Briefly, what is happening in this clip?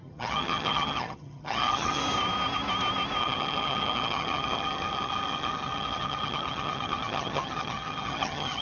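Electric motor and gears of a scale RC crawler truck whining under load on a steep climb. The pitch rises and falls with the throttle, cuts out briefly a few times.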